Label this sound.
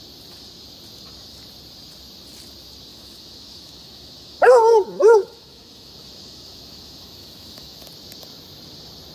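dog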